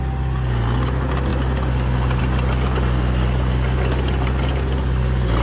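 Diesel engine of a heavy earthmoving machine running at a steady speed, with a few light clicks near the end.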